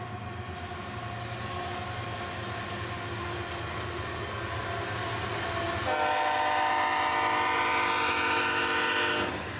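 BNSF diesel locomotives passing close by, their engine noise and wheel rumble building. About five and a half seconds in, a locomotive air horn sounds one long blast of several tones at once. It cuts off sharply about three seconds later.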